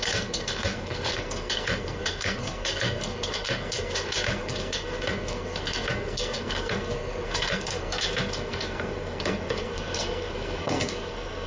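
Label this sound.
hand tool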